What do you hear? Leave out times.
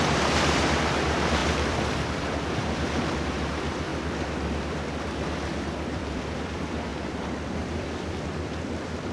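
Water rushing from waves and the wakes of passing powerboats, with wind buffeting the microphone and a low drone of boat engines underneath.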